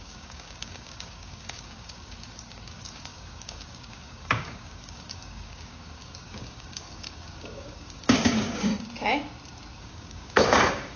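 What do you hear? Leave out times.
Beef rib frying in hot butter in a pan, a steady sizzle with tongs clicking against the metal now and then.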